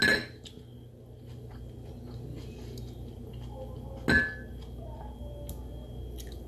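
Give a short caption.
Tableware clinking at a meal.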